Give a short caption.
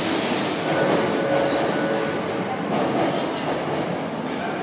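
Hankyu 5300 series electric train running into a subway station platform.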